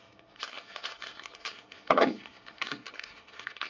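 Shiny plastic wrapper of a baseball card pack crinkling and rustling as it is cut open with scissors and the cards are pulled out, in a run of short crackles, with one louder knock about two seconds in.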